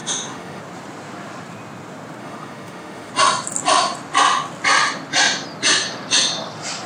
Diagonal 39b Sur, Bogotá, Colombia - Residential area New Villa mayor
3:00 pm
Portal de las villas residential complex, new villa mayor neighborhood, In the distance you can hear the noise of the city, while more closely, two little birds singing and answering each other, in addition to that a worker is sawing a table of wood.